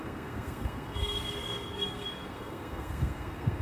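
Low background rumble with a few soft knocks. A little over a second in, a steady high tone sounds for about a second, like a beep.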